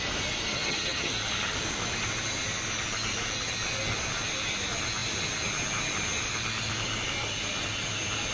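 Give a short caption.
Handheld electric angle grinder with an abrasive cut-off disc cutting through steel rebar: a steady high whine over a harsh grinding hiss.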